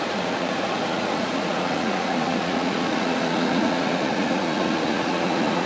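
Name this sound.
pipe beveling machine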